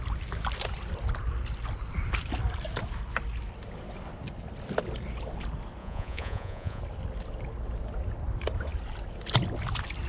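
Wind buffeting the microphone and water sloshing around a sit-on-top fishing kayak at sea, with scattered small clicks and knocks from hands handling rod and tackle on deck. One sharper knock comes near the end.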